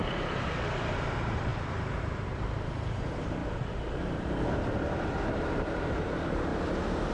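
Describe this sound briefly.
Steady low rumble of motor vehicles running, like street traffic.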